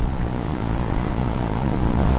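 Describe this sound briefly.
Wind rumble on a cycling camera's microphone over city traffic noise while riding.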